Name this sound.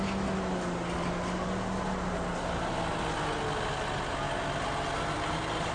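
truck engine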